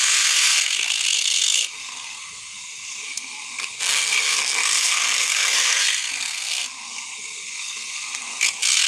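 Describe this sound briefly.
Homemade cutter, a water-pump motor spinning a small cutting disc, grinding through a thin piece of wood with a steady high grinding noise.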